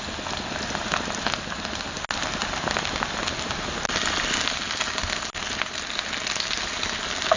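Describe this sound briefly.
Chive pancakes sizzling steadily in hot oil in a frying pan, a fine, even crackle of spitting oil.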